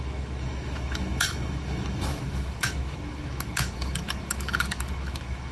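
Small flat screwdriver clicking and tapping against a Glock 17 Gen 4's frame and magazine release while prying the release out: three sharp clicks about a second apart, then a quick run of lighter ticks. A low steady hum runs underneath.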